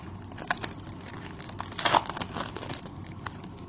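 Foil wrapper of a Panini Legacy football card pack crinkling and tearing as it is pulled open by hand, with irregular sharp crackles and a louder crackle about two seconds in.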